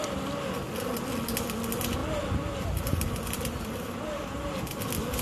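Truck-mounted borewell drilling rig running, its engine giving a steady drone with irregular clicks and a few louder knocks about halfway through and near the end.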